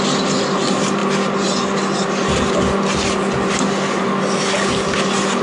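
A hand-turned tap wrench running a 5/8-inch tap through freshly cut threads in a Wisconsin VH4D crankshaft to clean them out. It makes faint metal clicks and scrapes over a steady hum, with one sharper click near the end.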